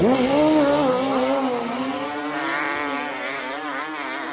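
A four-wheeler (ATV) and a sport bike launching off the drag strip's starting line and accelerating away at full throttle. Engine pitch jumps sharply about a quarter second in, then wavers up and down as they pull away and the sound slowly fades.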